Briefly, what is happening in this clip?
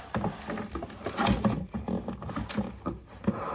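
Picture frames being hung and straightened on a wall: irregular knocks, taps and clicks of frame against wall and hook.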